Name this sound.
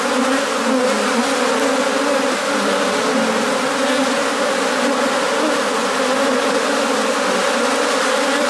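bee swarm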